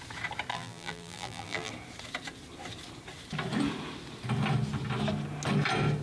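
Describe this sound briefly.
Clicks, knocks and rubbing of metal parts being handled on a bandsaw blade sharpener as the grinding wheel and blade clamp are set up, with no motor running.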